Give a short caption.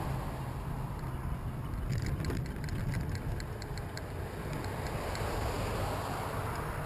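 Steady rolling noise of wheels on an asphalt path.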